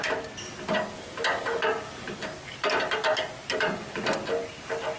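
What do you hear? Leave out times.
A hand wrench clicking and clinking on a half-inch fuel line fitting as it is worked loose on the carburetor of an International 240 tractor. The short metallic clicks come at an irregular pace.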